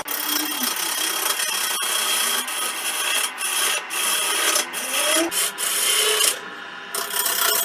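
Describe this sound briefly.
Turning gouge cutting into a spinning algarrobo wood blank on a lathe: a rough, scraping hiss that drops out briefly several times as the tool is lifted off the wood, over the lathe's steady hum.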